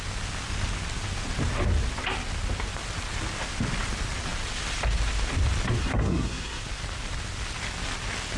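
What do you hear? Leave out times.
A few dull thumps.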